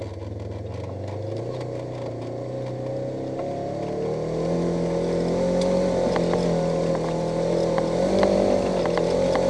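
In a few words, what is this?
UTV engine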